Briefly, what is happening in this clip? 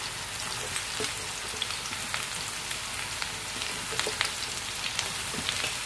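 Sliced sponge gourd (nenua) sizzling as it fries in hot oil in a kadhai. A spatula scrapes and taps against the pan as the slices are stirred.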